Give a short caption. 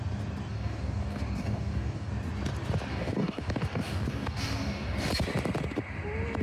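Freight cars of a passing Norfolk Southern mixed freight train rolling by, a steady rumble with sharp wheel knocks over the rail joints.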